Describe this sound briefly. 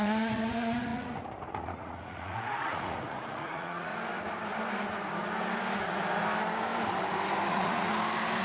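Rally car engines revving hard through the gears as the cars pass one after another: rising engine notes broken by short drops at each upshift.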